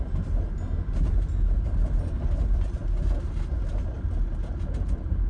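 Car driving slowly, with a steady low engine and road rumble and faint tyre ticks.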